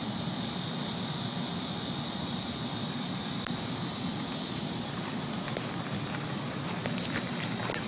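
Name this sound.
insects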